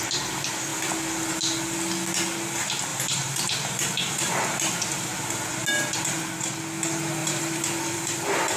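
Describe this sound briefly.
A puri deep-frying in hot oil in a kadhai on a low flame: a steady sizzle broken by frequent sharp crackles and pops.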